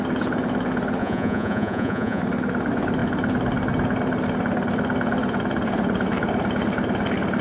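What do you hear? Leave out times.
ER2-series electric commuter train at the platform.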